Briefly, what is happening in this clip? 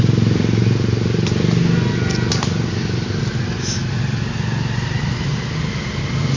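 A motor engine drones steadily in a low hum.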